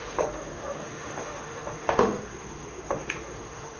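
A spatula stirring macaroni in a wok-style pan: a few short scrapes and knocks against the pan, the loudest about halfway through. A steady high, pulsing trill runs underneath throughout.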